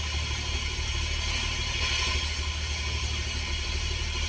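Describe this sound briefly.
Boat engine running steadily with a constant low rumble, under a hiss of wind and rushing water that swells now and then.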